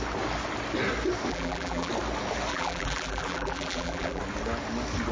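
Swimming-pool water lapping and dripping, with a low rumble of wind on the microphone and a few faint voices.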